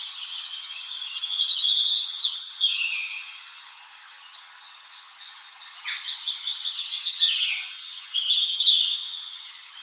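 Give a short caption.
Songbirds singing.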